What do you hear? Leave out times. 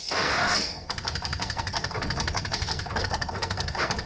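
Automatic PCB lead-cutting and through-hole assembly machinery running: a fast, even mechanical rattle and hum of its drives and chain conveyor.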